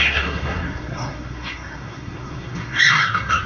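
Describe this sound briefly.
Mixed aviary birds (cockatiels, budgies and zebra finches) calling: a string of short, sharp squawks and chirps.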